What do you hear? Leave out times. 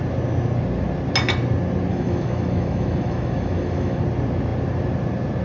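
Steady low mechanical hum of a machine running.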